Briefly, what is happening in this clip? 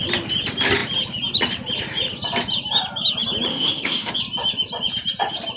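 A bicycle being washed by hand: irregular splashes and rubbing of wet hands on the wheel and frame. Under it runs a continuous high, fast-pulsing trill.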